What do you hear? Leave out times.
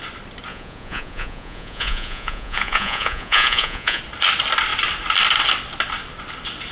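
Dillon SL900 progressive shotgun-shell reloading press being cycled by hand.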